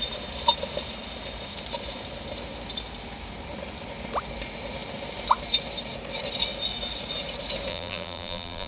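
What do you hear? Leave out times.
Shielded metal arc (stick) welding on a pipe joint: the electrode's arc crackles and sizzles steadily, with frequent sharp pops and clicks of spatter.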